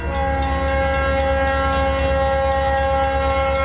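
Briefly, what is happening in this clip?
Diesel locomotive's multi-chime air horn sounding a series of long blasts for a road grade crossing, over the steady low rumble of the locomotive's engine as it approaches and grows louder.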